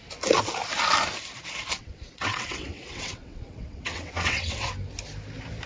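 Steel trowel spreading and scraping wet cement render over fibreglass mesh, in several separate scraping strokes.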